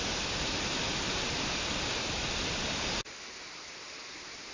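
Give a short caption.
Waterfall on the Aniene river.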